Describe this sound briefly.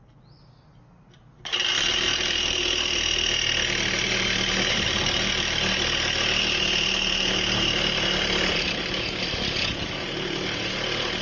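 DeWalt cordless reciprocating saw cutting through the outlet pipe of a catalytic converter clamped in a vise: a loud, steady buzz of the motor with the blade rasping on the metal.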